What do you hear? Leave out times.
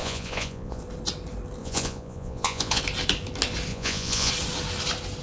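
Paper record inner sleeves rustling and vinyl records being handled.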